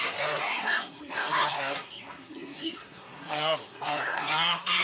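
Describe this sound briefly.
A flock of domestic geese and Muscovy ducks calling, with many short honks and squawks overlapping, some with a quavering pitch.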